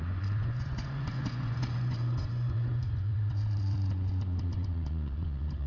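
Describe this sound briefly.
Renault Super 5 GTS four-cylinder engine and exhaust running with the intermediate silencer removed, the car under way.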